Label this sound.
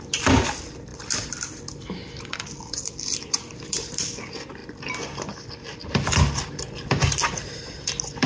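crab shell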